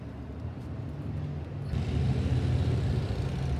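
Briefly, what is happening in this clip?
Street traffic.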